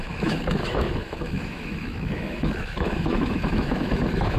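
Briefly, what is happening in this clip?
Mountain bike ridden over a rough dirt and stone trail: a continuous rattle of tyres and frame over the ground, full of small knocks and clatters.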